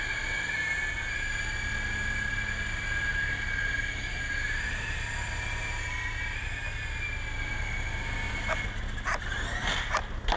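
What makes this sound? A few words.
RC helicopter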